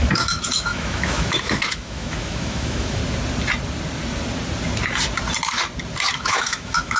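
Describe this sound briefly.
Scattered light clicks and taps with soft rubbing, the handling sounds of a finger tooling a bead of painter's caulk into a joint.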